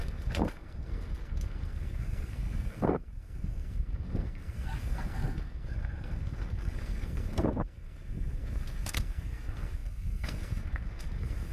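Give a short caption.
Mountain bike descending a dirt trail at speed: a constant low rumble of wind on the microphone and tyres on dirt, with scattered knocks and rattles from the bike over bumps.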